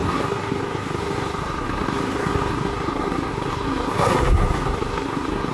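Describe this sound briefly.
Small petrol engine of a walk-behind tiller running steadily under load while tilling soil, with a few brief louder swells.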